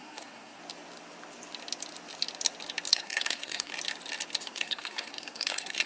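Hot rendered fat from stir-fried ground pork pouring off a tilted nonstick pan into a plastic cup: a thin trickle with dense irregular crackling that starts about one and a half seconds in.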